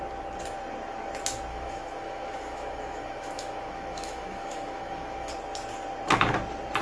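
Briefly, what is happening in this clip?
Scattered sharp clicks and snaps from a small hand tool picking and scraping leftover plastic off a 3D-printed ball-bearing part.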